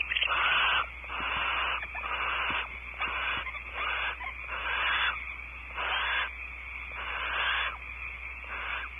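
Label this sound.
barn owl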